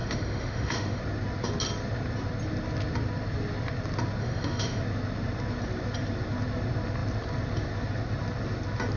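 Pot of pinapaitan soup boiling in a stainless steel pot, with a ladle clinking against the pot now and then as it is stirred.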